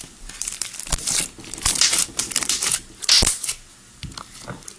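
Clear slime packed with foam beads being squeezed and pressed by hand: an irregular run of sticky crackles and bubble pops, two of them much louder, about a second in and past the middle.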